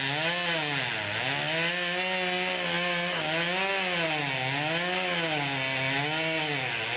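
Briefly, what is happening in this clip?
Chainsaw cutting through a tree trunk. Its engine pitch repeatedly sags as the chain bites into the wood and climbs back as it frees up, many times over.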